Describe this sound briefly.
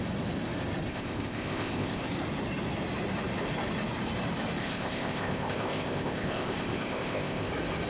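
Freight cars rolling past, their steel wheels running loud and steady on the rails.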